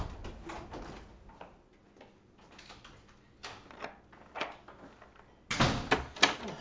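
Interior door being opened and shut: doorknob and latch clicks with light footsteps, and a louder cluster of clicks and a knock near the end as a door latches.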